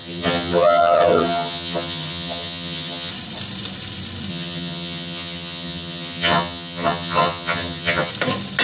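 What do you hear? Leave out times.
Ginger and onion sizzling in hot oil in a stainless-steel pot, stirred with a wooden spatula that scrapes and knocks against the pot.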